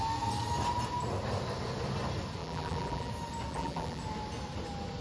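Hiroden articulated tram running along street track as it moves away, a low rumble with a steady high whine that rises slightly and then sinks.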